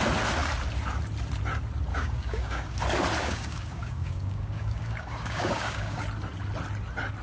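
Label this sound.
dog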